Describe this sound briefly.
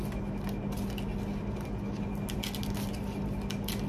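Oracle card deck shuffled by hand: a long run of irregular, quick card clicks and flicks. A steady low hum runs underneath.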